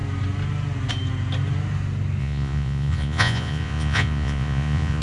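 A steel chain-link fence top rail tube clinking against the fence and its fittings as it is handled: a few sharp metallic knocks with a brief ring, over a steady low hum.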